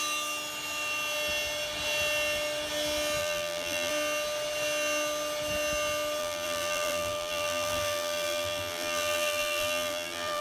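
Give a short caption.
CNC router spindle running with a steady high whine while its bit cuts wood with a rasping hiss.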